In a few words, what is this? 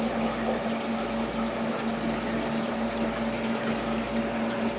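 water pump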